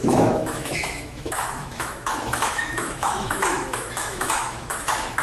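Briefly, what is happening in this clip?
Table tennis ball clicking off rubber paddles and bouncing on the table in continuous rallies, a quick, steady stream of sharp clicks.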